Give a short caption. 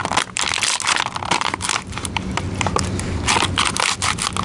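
Leather chukka boots stomping on and crushing empty black plastic shrimp containers on concrete: a dense run of sharp cracks and crackles as the plastic splits and flattens.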